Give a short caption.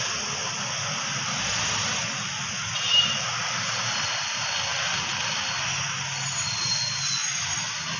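Steady noise of road traffic: vehicle engines running and passing, with a low hum under a wide hiss.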